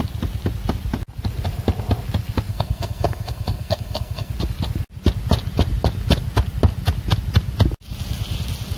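Wooden pestle pounding chilies and other aromatics in a small mortar: a steady run of quick, dull knocks, several a second, louder from about four and a half seconds in.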